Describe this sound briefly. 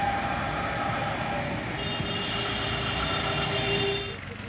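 Busy street traffic noise from engines and tyres.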